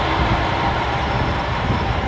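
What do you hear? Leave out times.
JR Shikoku 2000-series diesel railcar pulling into the station, its engine and running noise fading as the last car moves on past.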